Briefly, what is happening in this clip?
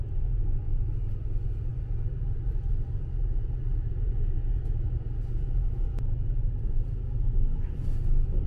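Steady low rumble of the Sunrise Express sleeper train (a 285 series electric train) running, heard from inside a compartment.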